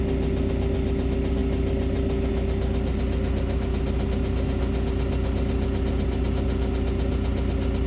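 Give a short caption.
On board a Volvo 7900A Hybrid articulated city bus: a steady whine from the running bus.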